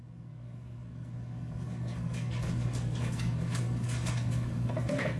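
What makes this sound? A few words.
sizzling food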